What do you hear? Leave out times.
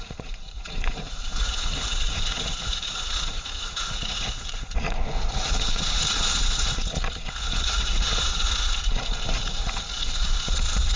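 Skis carving and scraping over hard groomed snow on a fast downhill run, with wind rushing over the body-worn camera's microphone. The hiss of the edges swells in two stretches of harder turns.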